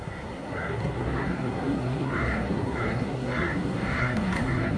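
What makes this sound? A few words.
bird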